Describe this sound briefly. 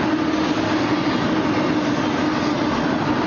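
Double-stack intermodal train's loaded well cars rolling past close by: a steady, unbroken noise of steel wheels on rail.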